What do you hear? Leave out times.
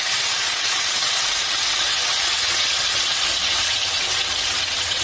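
Wet blended spice paste poured into hot oil, which starts sizzling suddenly and keeps frying with a steady hiss.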